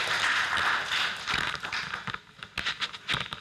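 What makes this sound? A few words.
applause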